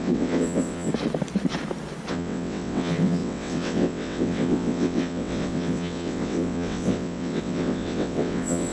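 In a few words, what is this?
footsteps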